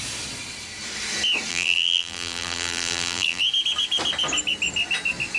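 High, thin whistled notes: one note that dips and rises about one and a half seconds in, then a run of about a dozen short notes, about five a second, slowly falling in pitch. A few sharp metallic clicks come with the start of the run, over a steady background hiss.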